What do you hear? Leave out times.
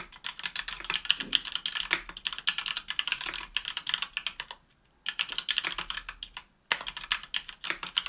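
Typing on a KBDfans Tofu60 aluminium-case keyboard with stock Everglide Sky Blue linear switches, an aluminium plate and GMK keycaps.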